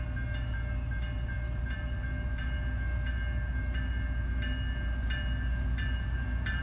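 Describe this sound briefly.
Canadian National diesel freight train approaching, its low locomotive rumble growing steadily louder.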